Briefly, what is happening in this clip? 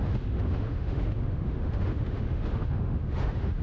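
Car driving: a loud, steady low rumble of road and wind noise, with wind buffeting the microphone.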